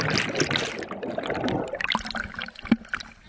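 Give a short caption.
Muffled rush of churning water and bubbles from an action camera held under the pool surface, right after a jump into the water.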